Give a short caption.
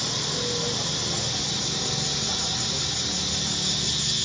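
Steady, high-pitched drone of insects, with a low rumble underneath.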